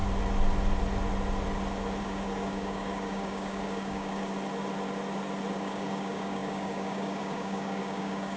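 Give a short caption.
Hobby battery charger's cooling fan running with a steady hum of several pitches over a hiss.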